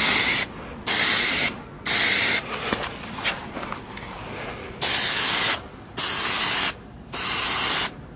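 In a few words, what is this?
aerosol spray can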